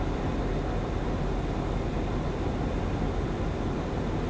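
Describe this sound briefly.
Steady rush of airflow and engine noise on the flight deck of a Boeing 737-800 on approach.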